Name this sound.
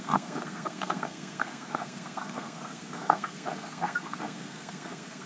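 fish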